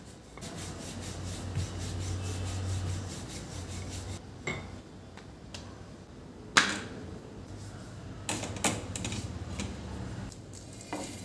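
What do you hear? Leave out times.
Kitchen sounds of cooking: several sharp clanks and clinks of utensils against steel pans.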